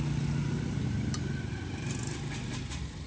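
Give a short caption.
Steady low noise of passing motorbike and street traffic.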